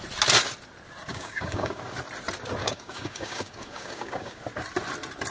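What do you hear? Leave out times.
Dry twigs and brushwood being snapped and handled.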